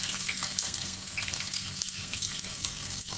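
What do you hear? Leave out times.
Chopped red onions hitting hot oil in a nonstick frying pan.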